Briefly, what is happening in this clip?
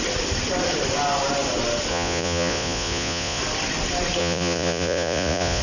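Steady hiss of water running into a shallow concrete tank.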